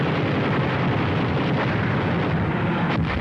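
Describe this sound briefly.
Propeller warplane engines droning loudly and steadily, the pitch swelling and falling away several times as aircraft pass and dive.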